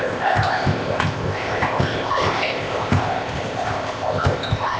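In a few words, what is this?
referee whistle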